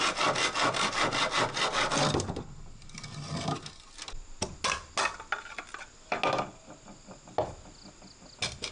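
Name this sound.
saw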